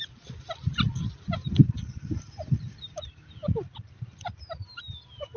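Grey francolin giving short, soft clucking call notes, many quick falling chirps scattered through the clip, over dull low thuds, the loudest about one and a half seconds in.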